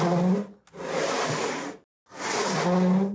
Sound effects > Objects / House appliances
A wooden chair dragged along the ground. You can separate the sounds for a solo movement. * No background noise. * No reverb nor echo. * Clean sound, close range. Recorded with Iphone or Thomann micro t.bone SC 420.